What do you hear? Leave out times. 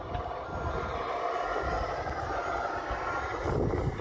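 HG-P408 RC model Humvee running over concrete at a distance, its drive faint under a low rumble.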